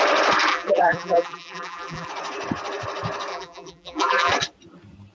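Sewing machine stitching in a fast, even run, loud for about a second and a half and then fainter for a few seconds more. A short vocal sound comes in the middle.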